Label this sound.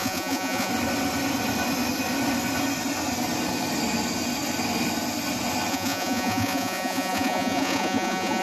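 bandsaw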